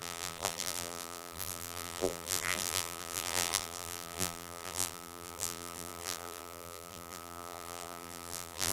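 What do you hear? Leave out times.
A few scattered knocks and clicks.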